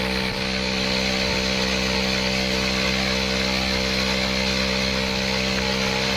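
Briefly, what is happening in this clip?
Small gasoline engine on a homemade motorized skateboard running at a steady, constant speed, a continuous even drone with no change in pitch as the board rolls along.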